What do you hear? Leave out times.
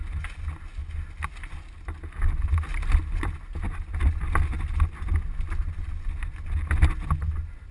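Mountain bike descending rocky singletrack: wind rumbling on the camera's microphone, with constant rattling and knocking from the tyres and bike over loose rock.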